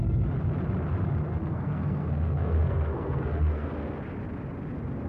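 Battle sounds on a 1940s war-film soundtrack: a steady, dense low rumble of armoured vehicles and explosions.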